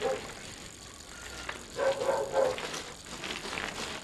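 A dog barking in short barks: one near the start, a few about two seconds in and another near the end, as a bicycle rides past.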